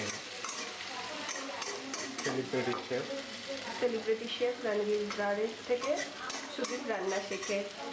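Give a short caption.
A metal spatula stirring and scraping marinated chicken pieces around a metal kadai, with repeated scrapes and knocks against the pan over the steady sizzle of the meat frying in oil. The chicken is being browned uncovered (kosha) for kosha mangsho.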